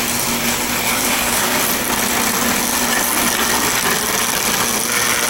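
O-scale model diesel locomotive running on three-rail track toward the camera: a steady motor hum with wheel and track rumble, growing slightly louder as it comes closer.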